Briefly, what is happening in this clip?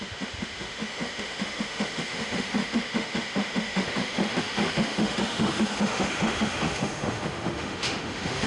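Southern Railway Q class steam locomotive 30541 passing with a goods train, its exhaust beats coming in a fast, even rhythm of sharp chuffs with steam hiss.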